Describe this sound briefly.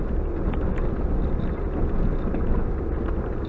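Suzuki Jimny JB74's 1.5-litre four-cylinder engine running with its revs rising and falling as it drives a gravel track, over a steady rumble of tyres on gravel.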